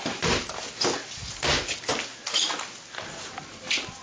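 Several dull thumps and knocks, about a second apart, the loudest and deepest about one and a half seconds in, from a small rubber play ball and a plastic toy bucket being handled.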